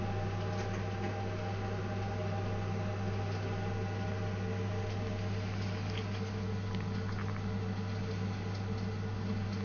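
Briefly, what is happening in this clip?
Protherm Lynx 24 kW wall-mounted gas boiler running with a steady low hum.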